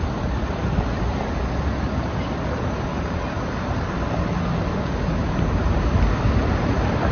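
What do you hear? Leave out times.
City street traffic: cars, taxis and a box truck driving past a crosswalk, a steady mix of engine rumble and tyre noise.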